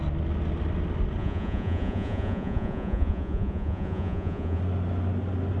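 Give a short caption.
TerraGator 3244 self-propelled slurry tanker's diesel engine running steadily under load as it drives across the field injecting slurry.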